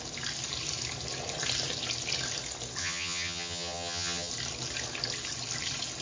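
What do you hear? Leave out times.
Fisher & Paykel WL8060P1 washing machine with water running steadily into the tub, a continuous rushing stream with a low hum underneath.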